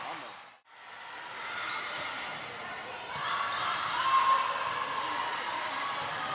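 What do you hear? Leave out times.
An indoor volleyball match in a large gym: the ball is struck and hits the court, with players' and spectators' voices over the top.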